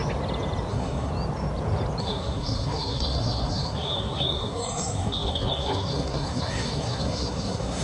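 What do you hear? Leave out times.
Songbirds singing in open farmland: short, rapid trilled phrases repeated again and again.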